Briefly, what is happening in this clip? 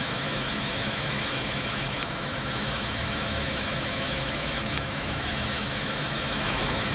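CO2 laser cutting machine running as it cuts a pattern into thin brass sheet: a steady, even hiss and mechanical whir, with a few faint clicks.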